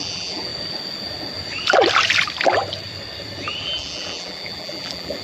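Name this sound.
water splashing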